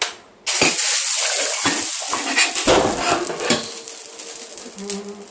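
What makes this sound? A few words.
kitchen appliance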